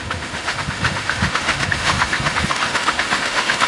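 Wood fire crackling with dense, rapid, irregular pops under a whole snakehead fish roasting on a stick over the flames.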